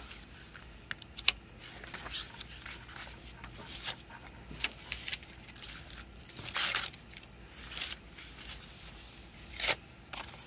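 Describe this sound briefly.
Hands handling a CD: sharp clicks and clacks from the plastic jewel case and rustling as the paper booklet's pages are turned.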